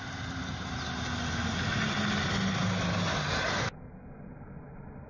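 An engine running and growing steadily louder, then cutting off suddenly about three and a half seconds in, leaving a muffled low rumble.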